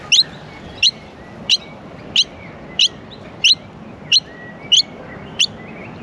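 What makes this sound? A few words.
baby bird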